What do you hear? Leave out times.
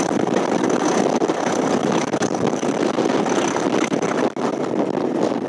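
Diesel locomotive running steadily while hauling a train.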